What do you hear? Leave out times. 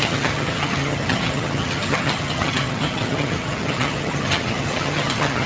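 LNER Azuma train (Hitachi Class 800/801) rolling through station pointwork: wheels clicking steadily over rail joints and crossings, with a constant low hum underneath.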